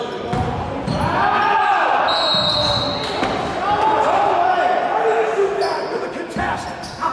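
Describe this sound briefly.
Basketball being dribbled on a hardwood gym floor, with players' and spectators' voices shouting and echoing in the hall.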